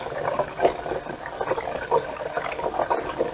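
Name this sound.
pouring water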